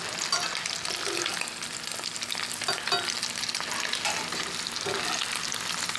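Crab cakes sizzling and crackling in olive oil and butter in a nonstick frying pan. A metal slotted spatula clicks against the pan a few times as the cakes are turned.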